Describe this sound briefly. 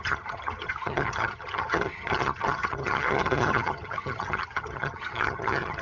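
Lake water rushing and splashing steadily against the hull of a small sailing dinghy under way, heard close up at the bow, with a low rumble underneath.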